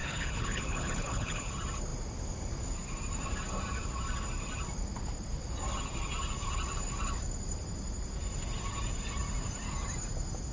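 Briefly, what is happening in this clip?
Insects calling.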